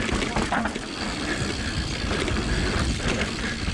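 Mountain bike rolling fast down a dirt trail: a steady rush of tyre and wind noise, with small rattles and knocks from the bike over bumps and stones.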